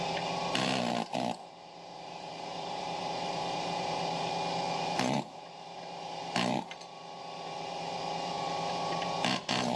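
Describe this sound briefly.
A small rotary grinder with an abrasive cut-off disc running in bursts on a rusted exhaust joint.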